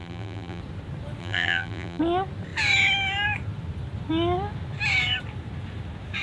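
Tortoiseshell-and-white cat meowing repeatedly, about six meows, the longest and loudest about two and a half seconds in, some short ones rising in pitch: a cat begging for food.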